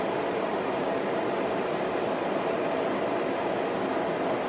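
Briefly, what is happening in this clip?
Steady mechanical whir of a film projector running, an even hum-and-hiss with a thin high whine, unchanging throughout.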